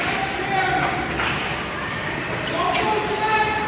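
Unintelligible calls and shouts of youth hockey players echoing around an indoor ice rink, with a couple of sharp knocks from sticks and pucks on the ice.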